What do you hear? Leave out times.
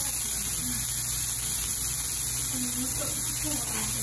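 Bacon-wrapped shrimp and pork sizzling steadily on a hot ridged griddle pan, over a steady low hum.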